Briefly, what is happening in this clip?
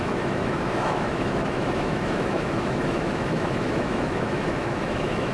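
A car driving.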